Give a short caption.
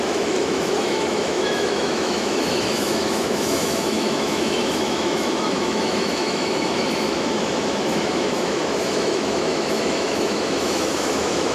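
Ezh3 (Em-508T) metro car running at speed through a tunnel, heard from inside the car: a loud, steady rumble of wheels and running gear.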